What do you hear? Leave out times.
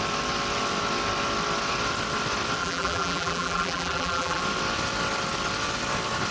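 Racing powerboat's engine running steadily under way.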